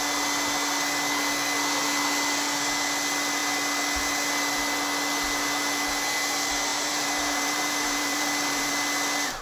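Handheld hair dryer running steadily, a loud rushing blow with a steady whine over it; it is switched off near the end and winds down quickly.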